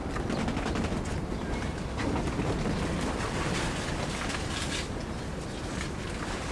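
Cucumber vines and leaves rustling and crackling as they are pushed aside by hand, with runs of quick crackles about half a second in and again from about two to five seconds in.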